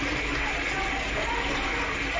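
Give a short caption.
Steady hiss from a stove with a pot of sweetened milk heating on it, just coming to the boil.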